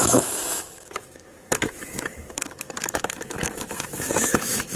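RadioShack portable radio playing with a hissy sound that cuts off under a second in, followed by a run of irregular clicks and crackling rustle from the camera being handled and turned around.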